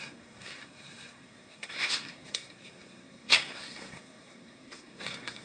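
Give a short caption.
Parchment paper rustling and crinkling under a wooden rolling pin and hands as flour-dusted dough is rolled out and smoothed. There are several short rustles.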